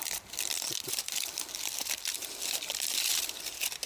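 Aluminium foil crinkling and tearing as it is pulled off flower stems by hand, in two spells of close crackle, the second about three seconds in.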